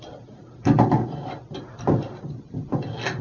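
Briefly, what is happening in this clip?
Irregular knocks, clicks and scrapes as a stainless steel diverter tub spout is handled and turned onto its threaded pipe fitting at a tiled wall.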